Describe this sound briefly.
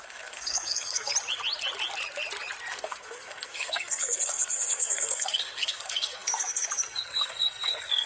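Small songbirds giving a rapid string of sharp chirps, short trills and falling whistles, one after another with short gaps, over a steady rush of flowing water.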